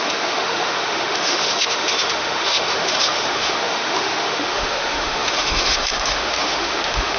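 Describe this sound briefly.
Steady flowing stream water, with irregular sharp knife cuts as banana-stem pith is sliced and chopped by hand, sometimes several in quick succession.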